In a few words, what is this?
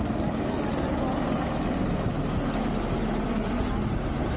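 helicopter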